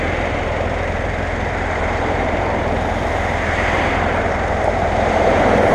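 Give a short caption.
BMW F800GS parallel-twin engine running at road speed, under a steady rush of wind over the microphone.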